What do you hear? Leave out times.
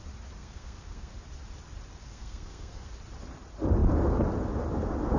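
Steady rain falling on leaves.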